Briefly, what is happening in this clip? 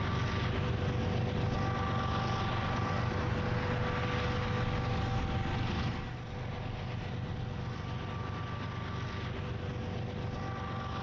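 Diesel locomotives of a freight train going by.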